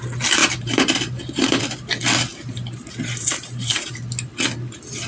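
A person biting into and chewing a fresh green leaf, giving short irregular crunches and mouth clicks, several a second.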